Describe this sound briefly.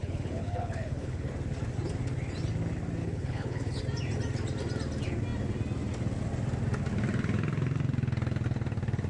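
Motorcycle engine pulling an odong odong trolley, running steadily at low speed with an even low drone. People's voices are heard here and there over it.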